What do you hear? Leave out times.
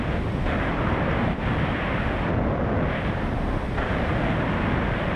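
Loud, steady rush of freefall air blasting across the camera microphone during a tandem skydive.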